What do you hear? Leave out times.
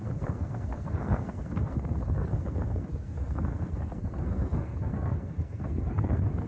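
Wind buffeting the microphone.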